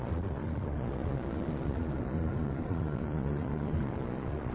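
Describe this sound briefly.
Long-tail surface-drive boat motor running steadily at speed, its engine drone mixed with the rush of water off the hull and propeller.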